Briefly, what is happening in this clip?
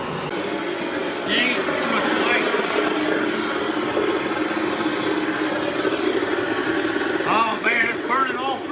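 Home-built tube burner running, a steady roar of forced air and flame through the stainless combustion tube, its fuel fed in at a tangent.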